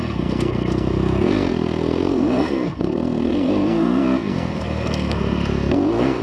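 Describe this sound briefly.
Dirt bike engine revving up and down over and over as the bike is ridden on a rough woods track.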